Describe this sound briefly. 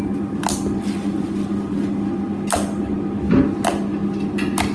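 Thick glitter slime being kneaded, poked and stretched by hand, giving irregular sharp clicks and pops as air bubbles in it burst, over a steady low hum.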